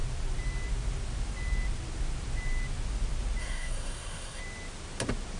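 A car's reverse-gear warning beeper sounding inside the cabin, a short high beep about once a second (about five times) while the car backs up, over the low rumble of the engine and tyres. The beeping stops a little before a single sharp click near the end.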